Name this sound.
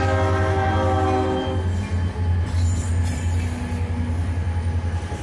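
freight train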